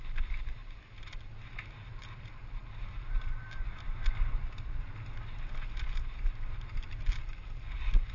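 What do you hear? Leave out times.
Mountain bike descending a dirt forest trail at speed: a steady low rumble of wind and tyres on the bike-mounted camera's microphone, with the bike rattling in scattered sharp knocks over bumps.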